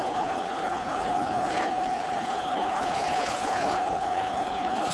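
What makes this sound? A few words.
belt sander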